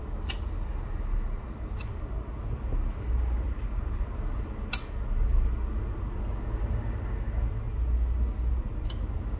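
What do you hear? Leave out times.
Light clicks and taps from fingers pressing on the opened Samsung Galaxy Note 10's internal parts, over a steady low hum.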